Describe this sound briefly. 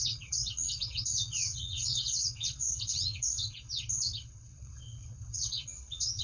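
Songbird known to Indonesian bird keepers as the sanger, singing in full voice (gacor).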